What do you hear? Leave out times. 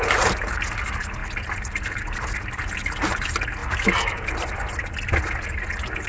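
Small stream of water trickling steadily over rocks, with a few brief sharp ticks scattered through it.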